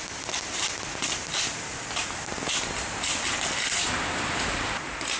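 Irregular short scuffs and swishes from kickboxing footwork and kicks: sneakers scraping gritty concrete and nylon tracksuit trousers swishing, with a sharper one near the end, over a low steady rumble.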